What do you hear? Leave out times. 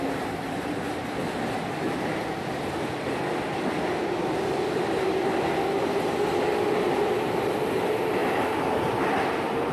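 Keihan 8000 series electric train pulling out of an underground station, its motor whine climbing in pitch as it accelerates. Wheel and rail running noise grows louder as the cars pass.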